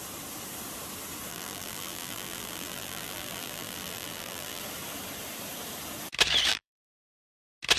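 Steady rushing of a waterfall, then two sharp camera-shutter clicks about a second and a half apart near the end, with dead silence around them.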